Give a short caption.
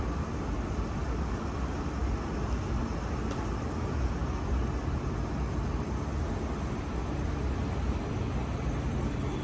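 Steady outdoor city ambience: a constant low rumble with an even hiss above it, like distant traffic.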